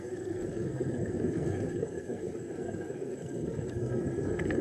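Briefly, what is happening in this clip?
Muffled underwater bubbling and gurgling in irregular surges: air escaping from surface-fed diving helmets, heard with the microphone under water. A faint steady high whine sits above it.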